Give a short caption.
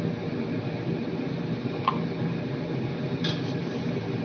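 Steady hum of a kitchen range hood fan and gas burner while food fries in a steel wok.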